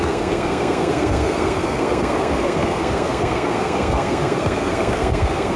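Steady rush of a fast-flowing river running over rocky rapids.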